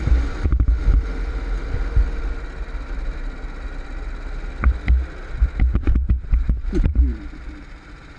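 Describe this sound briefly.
A go-kart engine running at low revs, heard onboard with heavy low rumble, as the kart rolls slowly. Several clusters of sharp knocks and thuds come through, a few times over.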